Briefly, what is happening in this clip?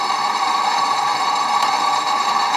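1962 Meddings pillar drill running, its bit cutting through 5 mm mild steel plate with a loud, steady cutting noise.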